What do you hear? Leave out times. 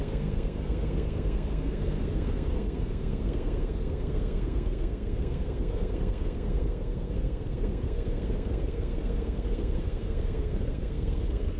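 Paramotor engine and propeller running steadily at cruise, with wind rushing over the microphone.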